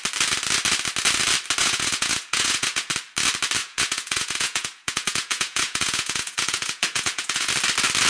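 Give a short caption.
Mandarin Fireworks "Candy Fantasy" ground fountain spraying sparks with a steady hiss and dense crackling.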